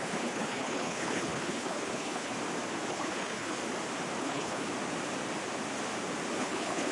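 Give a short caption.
Whitewater river rushing through a narrow rock chute: a loud, steady rush of churning water.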